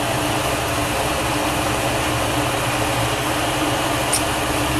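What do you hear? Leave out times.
Steady roar of a glassblower's bench torch flame burning at full heat, over a constant low machine hum.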